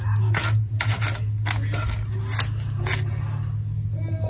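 Costume jewelry clinking and jangling as hands rummage through a wooden jewelry box: a string of sharp little metallic clicks, with two louder clinks past the middle.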